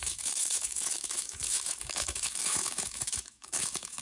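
Foil wrapper of a Panini Prizm basketball hobby pack being torn open and crinkled by hand: dense, loud crackling that breaks off about three and a half seconds in, followed by a few more crinkles.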